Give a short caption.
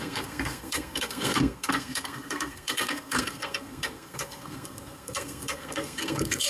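Hands handling a braided cable harness and plastic connectors inside a server case, making irregular clicks, taps and rustling.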